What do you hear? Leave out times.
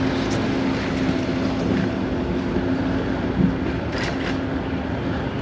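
Steady riding noise from a bicycle-mounted camera rolling along a paved street: tyre and wind noise.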